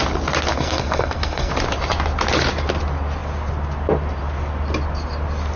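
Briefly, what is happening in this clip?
A bag of cactus potting mix crinkling and rustling as it is handled and soil is tipped into a small terracotta pot.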